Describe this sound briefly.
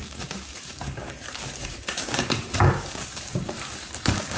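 Plastic shrink wrap being torn and crinkled off a cardboard trading-card box.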